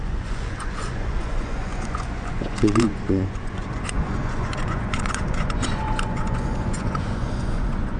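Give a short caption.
Metal long-nosed forceps clicking and rattling against the hook and lure in a pike's toothy mouth as the hook is worked free, in many short irregular clicks over a steady low background rumble.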